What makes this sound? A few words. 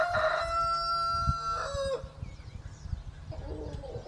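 rooster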